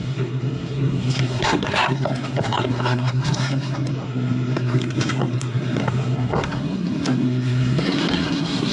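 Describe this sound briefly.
Hand socket ratchet clicking in bursts as it tightens the lower mounting bolt of a new Bilstein shock absorber on a Ford F550 front axle.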